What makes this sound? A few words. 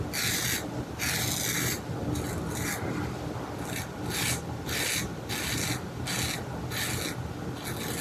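razor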